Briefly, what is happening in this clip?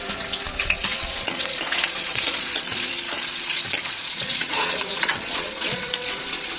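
Sliced onion and green chillies sizzling in hot oil in a kadhai, a dense crackling hiss with scattered pops, as a steel ladle stirs them through the oil.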